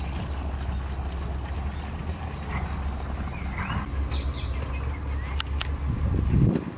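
Outdoor rural ambience: a low steady rumble with a few short chirps, then two sharp clicks and a low thump near the end, after which the rumble cuts off.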